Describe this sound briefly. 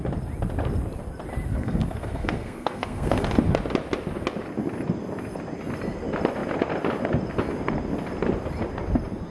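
New Year fireworks and firecrackers going off in a continuous barrage of bangs, booms and crackling with no pause.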